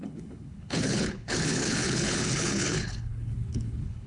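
Ratchet being worked on an engine-mount bolt: two bursts of rapid mechanical clicking, a short one about a second in and a longer one of about a second and a half.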